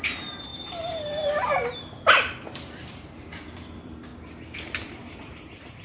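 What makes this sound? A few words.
dog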